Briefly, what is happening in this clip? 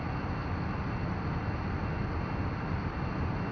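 Airbus A320neo cabin noise in flight: a steady low rumble of the engines and rushing air, heard inside the cabin at a window seat over the wing.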